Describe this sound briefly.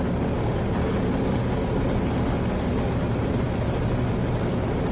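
Steady engine drone and road noise inside a semi-truck's cab, the tractor-trailer cruising at highway speed.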